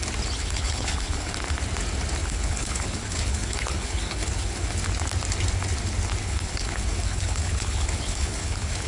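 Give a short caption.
Strong wind buffeting the microphone as a steady low rumble, with rain falling as scattered light ticks and pattering.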